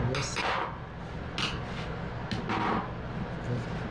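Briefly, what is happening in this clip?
Metal hand tools and fan-motor parts clinking and clattering against a steel workbench as an air conditioner fan motor is put back together.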